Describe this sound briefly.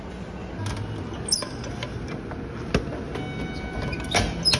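Drink vending machine dispensing an aluminium bottle of coffee: a sharp clunk as the bottle drops into the delivery slot.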